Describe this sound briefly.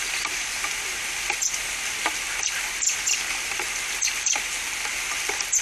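Steady rain falling on garden shrubs and foliage, a constant hiss broken by frequent short, high ticks and drips.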